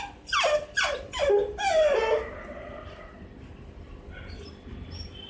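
Six-month-old miniature dachshund puppy whining to be let out at night. A quick run of four or five high cries, each falling in pitch, ends in a longer drawn-out cry about two seconds in.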